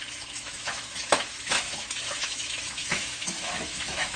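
Sliced, already-cooked bossam pork (boiled pork belly) sizzling in oil in a frying pan as it is stir-fried, with scattered sharp clicks of the stirring utensil against the pan. The loudest click comes a little over a second in.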